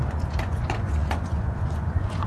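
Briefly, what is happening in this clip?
A dog eating dry kibble from a bowl, with many irregular small crunches and clicks.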